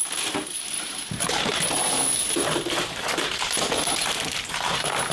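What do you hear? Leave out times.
Many small metal gas cartridges clinking and clattering as they are swept and pushed across a wooden floor with long-handled tools.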